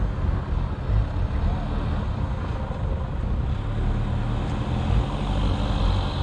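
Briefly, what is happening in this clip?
Off-road 4x4's engine running under load, its revs and level rising and falling unevenly.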